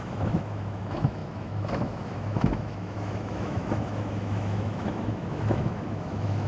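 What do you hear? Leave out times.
Boat engine hum running steadily over the wash of waves, with gusty wind buffeting the microphone.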